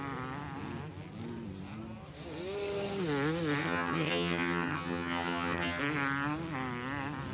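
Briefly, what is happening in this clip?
Several motocross dirt bikes racing, their engines buzzing and revving up and down as riders accelerate and back off over the jumps. Bikes grow loud as they pass close a few times.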